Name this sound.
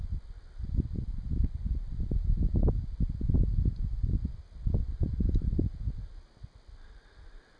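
wind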